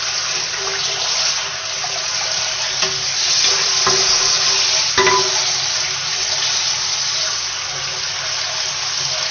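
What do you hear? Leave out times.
Water churning and sloshing in the tub of a 1940–1950 Hoover wringer washing machine while it runs a wash, with a steady hum underneath.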